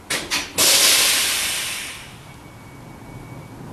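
Inside an LVS-97K articulated tram: two short clicks, then a loud hiss of released air that fades away over about a second and a half, followed by a faint thin tone over a low running rumble.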